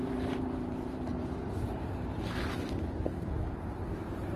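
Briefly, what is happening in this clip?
Interstate highway traffic: a steady rumble and tyre noise of vehicles going by, with brief passing swells now and then.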